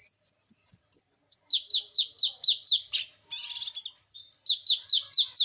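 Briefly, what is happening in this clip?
A caged kinoi songbird singing.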